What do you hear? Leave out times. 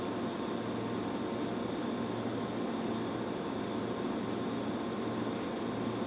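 An electric train standing at the platform, its on-board equipment humming steadily with a regular low throb.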